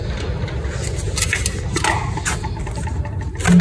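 Air filter housing's black end cap being handled and shaken out: a few light clicks and taps, then one louder knock near the end, over a steady low hum.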